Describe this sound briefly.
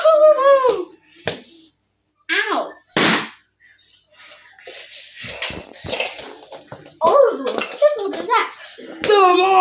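A child vocalizing in play without clear words.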